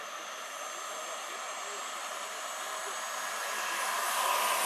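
Large scale-model Agusta A-109 helicopter powered by a PHT3 gas turbine, flying: a steady turbine whine and rotor noise that grows louder as it comes in low, loudest about four and a half seconds in.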